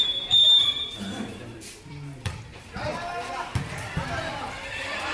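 A referee's whistle blown once, a steady shrill blast lasting about a second and a half, loudest near half a second in. Then a few sharp thuds of a volleyball being hit, among the voices of players and onlookers.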